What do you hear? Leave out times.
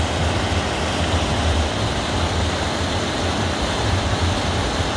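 Mountain stream rushing and splashing down a small cascade over rocks: a steady white-water rush with a low rumble underneath.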